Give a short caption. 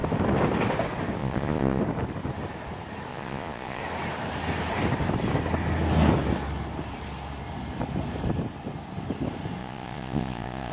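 LHB passenger coaches passing at high speed.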